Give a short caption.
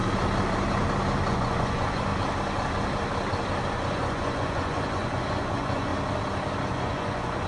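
Heavy diesel engine of a Mack semi-truck idling steadily.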